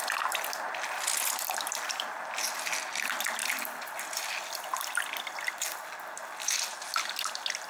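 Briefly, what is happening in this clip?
Close-up kitchen sounds of juice and water: drips and small wet clicks as a lemon is squeezed, over a steady hiss from the gas burner heating a pot of water.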